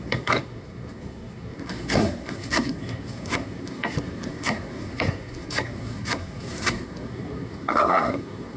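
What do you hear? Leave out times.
A kitchen knife chopping on a wooden cutting board, slicing long green chilies.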